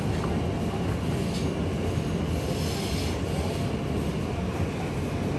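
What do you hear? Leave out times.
New York City Subway R160 car running through a tunnel, heard from inside the car: a steady low rumble of wheels on rail.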